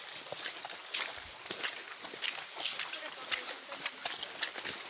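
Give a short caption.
Hikers' footsteps on a dry, leaf-strewn dirt trail, many short irregular steps and rustles, over a steady high-pitched hum of forest insects. Faint voices come through now and then.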